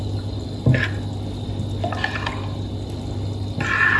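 Metal spoon stirring semolina into milk in a ceramic bowl: soft liquid sloshing, with a sharp knock of the spoon against the bowl about a second in and fainter spoon clicks later.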